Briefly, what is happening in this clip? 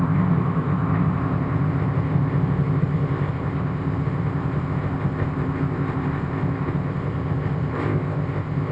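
Gaui 500X quadcopter's electric motors and propellers humming steadily close to the on-board camera in flight.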